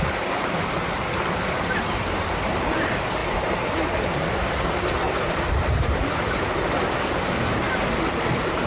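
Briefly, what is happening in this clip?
Steady rushing of water in a zoo seal pool, with faint voices in the background.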